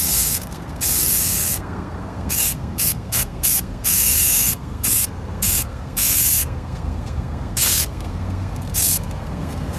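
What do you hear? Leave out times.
Aerosol spray paint can hissing in on-and-off bursts.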